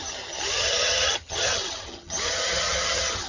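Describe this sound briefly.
Cordless drill cutting a counterbore into a wooden shotgun buttstock for a sling swivel stud, run in about five short bursts. The motor's whine rises in pitch as each burst starts and falls as it stops.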